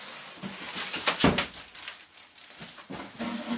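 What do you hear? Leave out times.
A large plastic bag rustling and crinkling as a boxed printer wrapped in it is lifted out and handled, with irregular knocks and thumps.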